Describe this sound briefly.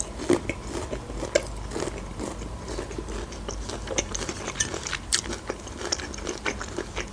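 A person chewing and biting layered cake and peach slices eaten from a fork, with many short mouth clicks.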